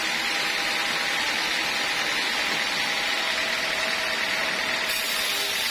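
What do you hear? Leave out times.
Band sawmill blade running and cutting lengthwise through a large timber beam.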